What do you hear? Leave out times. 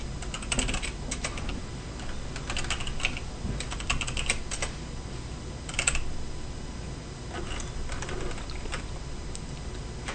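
Computer keyboard typing in short bursts of rapid key clicks with pauses between them.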